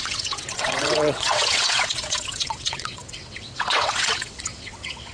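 Hands splashing and sloshing through shallow muddy water while groping for a crab, in irregular bursts with sharp drips and plops. The last burst, about three and a half seconds in, is the crab being lifted out of the water. A short falling call sounds briefly in the middle.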